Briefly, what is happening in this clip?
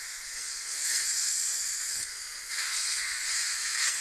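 Dental suction hissing steadily in the patient's mouth.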